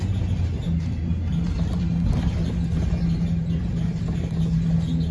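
Blue Bird Vision school bus running along the road, heard from inside the bus: a steady low engine hum that steps up in pitch about half a second in, over road noise and light clicks.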